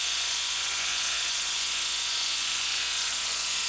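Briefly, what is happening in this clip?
Makita cordless impact wrench hammering without a break as it drives a 5.5-inch screw into a log. The wood is moist, which the user blames for heavy friction that makes the drive slow.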